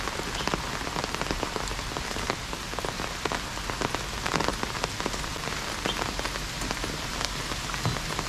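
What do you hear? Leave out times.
Heavy rain falling steadily on an umbrella and the surrounding leaves, with many individual drops tapping the umbrella.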